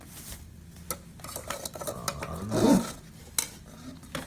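Nonstick camping pots and lids being handled and unpacked: a few light clinks and taps of the cookware against each other, with plastic wrapping rustling in between.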